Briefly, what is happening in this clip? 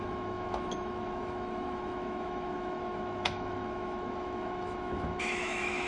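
Small clicks and knocks of metal being handled over a steady hum.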